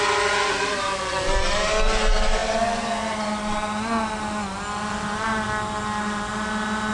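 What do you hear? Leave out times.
DJI Mavic Air 2 quadcopter's propellers whining steadily in flight.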